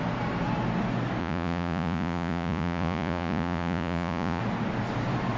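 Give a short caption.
Steady low mechanical hum over a constant even background noise, with no breaks or changes.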